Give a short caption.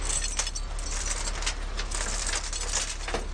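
A tow truck's engine idling steadily underneath.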